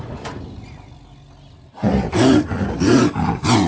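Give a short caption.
A big cat growling low.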